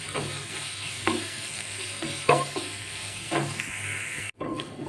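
Chopped onions and green chillies sizzling in hot oil in a nonstick kadai while a wooden spatula stirs them, scraping the pan about once a second. The sound drops out for an instant about four and a half seconds in.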